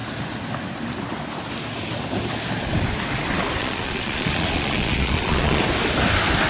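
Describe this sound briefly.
Wind blowing on the microphone over the wash of small waves on the bay.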